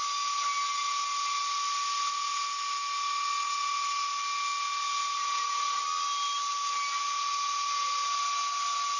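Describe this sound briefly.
Mafell FM 1000 router spindle on a CNC gantry router, running at about 20,000 rpm with a steady high whine over a dense hiss. Its 2 mm diamond-cut end mill is cutting through 2 mm FR4 fiberglass board at full depth in a single pass.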